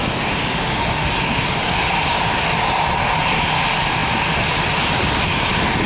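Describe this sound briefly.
Boeing 787 jet engines running at taxi power, a steady rush with a faint high whine as the airliner taxis.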